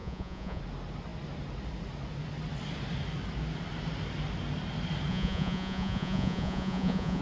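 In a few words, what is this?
car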